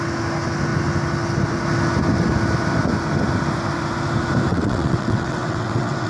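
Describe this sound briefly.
Fiatagri 3650 combine harvester running close by while cutting wheat.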